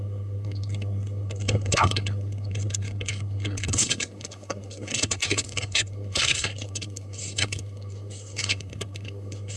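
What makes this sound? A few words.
metal handling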